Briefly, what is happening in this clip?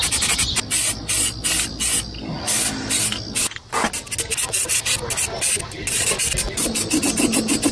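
Aerosol spray-paint can spraying in short, uneven bursts, faint.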